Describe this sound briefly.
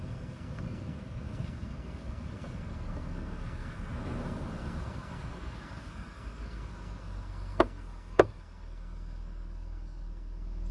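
A small vehicle driving over a dirt and gravel road: a low steady engine hum under rough road noise.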